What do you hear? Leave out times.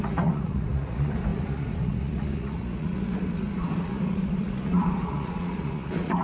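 A steady low hum fills the court.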